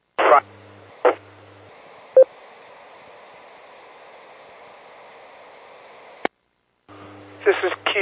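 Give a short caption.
Two-metre FM ham repeater traffic heard on a receiver.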